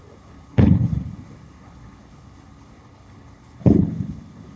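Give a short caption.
Aerial firework shells bursting.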